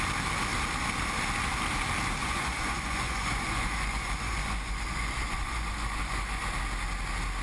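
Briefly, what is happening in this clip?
Great Lakes 2T-1A-2 biplane's four-cylinder Lycoming engine and propeller running steadily, heard together with the rush of air over the aircraft.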